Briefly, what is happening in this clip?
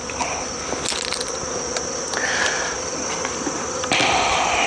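Honeybees buzzing steadily over an open hive.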